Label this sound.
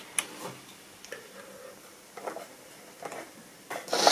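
model train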